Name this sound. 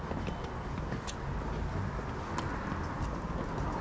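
traffic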